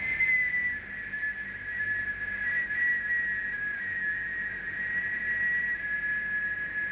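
A man whistling one long, steady high note.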